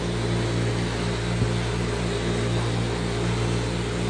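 Powder coating spray booth and electrostatic powder gun running while white powder is sprayed: a steady low machine hum with a fast regular pulsing, over an even hiss of air and powder.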